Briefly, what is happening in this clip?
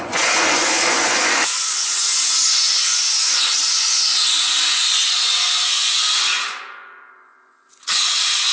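Reciprocating saw with a metal-cutting blade sawing through the steel shell of a heating-oil tank.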